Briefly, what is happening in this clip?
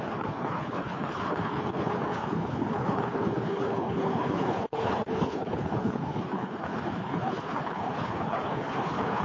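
Airbus A320-216's CFM56 jet engines at taxi power.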